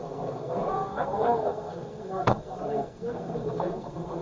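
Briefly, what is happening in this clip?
Background chatter of several voices in a room.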